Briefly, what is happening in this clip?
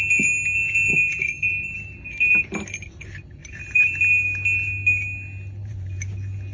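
Small hand-forged Kachchh bells ringing and clinking as they are handled and strung on a cord.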